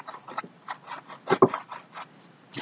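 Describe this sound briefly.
Paintbrush stroking and dabbing paint on a stretched canvas: a scatter of short, soft, scratchy brush strokes at irregular intervals.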